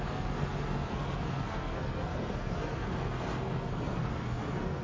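Mercedes-AMG GT R Roadster's twin-turbo V8 running hard at around 250 km/h, with its note holding a near-steady pitch under a loud, constant rush of wind through the open roof.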